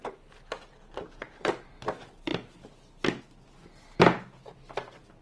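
Cardboard packaging and small plastic parts handled and set down on a desk: a string of irregular light taps and knocks, with one louder knock about four seconds in.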